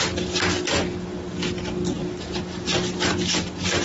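A deck of tarot cards being shuffled by hand: quiet, irregular slaps and swishes of cards, a few a second, with a short pause about a second in. A faint steady hum runs underneath.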